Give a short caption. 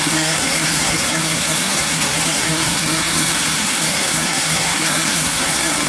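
Kubota compact rice combine harvester running steadily as it cuts and threshes standing rice, a continuous engine hum with machinery noise.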